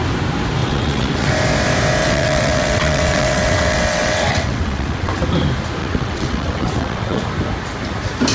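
A small motor whines steadily at one pitch, twice: for about three seconds starting one and a half seconds in, and again starting near the end.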